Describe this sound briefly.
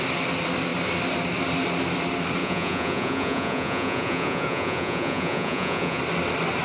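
Military cargo plane's engines running steadily: an even, loud noise with a low hum beneath it.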